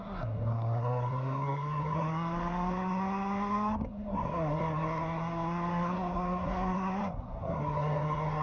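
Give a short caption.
MINI Cooper S R56's 1.6-litre turbocharged four-cylinder through a QuickSilver cat-back sport exhaust, accelerating through the gears. The pitch climbs and drops back at each gear change, several times.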